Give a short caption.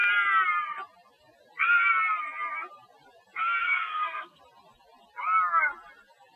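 Bobcat screaming to call for a mate.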